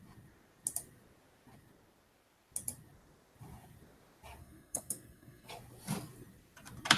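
Clicks of a computer mouse and keyboard: sharp clicks, mostly in quick pairs, about every two seconds, with soft rustling between; the loudest pair comes near the end.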